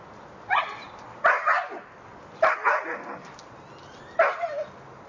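Dog barking: short single barks about a second apart, with a quick run of two or three barks near the end.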